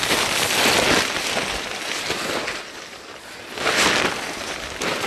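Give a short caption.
Nylon pop-up tent fabric rustling and swishing as the tent springs open and is shaken out, in several long swells of noise.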